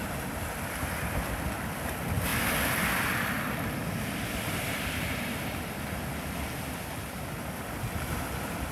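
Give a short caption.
Heavy surf, raised by an approaching typhoon, breaking over rocks and washing up the shore.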